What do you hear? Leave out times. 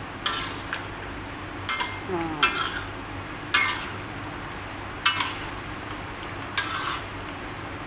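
A metal spatula scraping and knocking against a metal wok as it stirs chunks of chicken and pumpkin through a coconut-milk gravy.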